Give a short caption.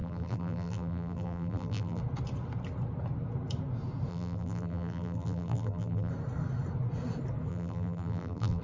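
A person chewing barbecue meat close to the microphone, with small wet mouth clicks and lip smacks scattered throughout over a steady low hum.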